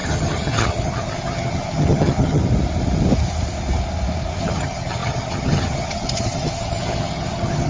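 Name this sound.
excavator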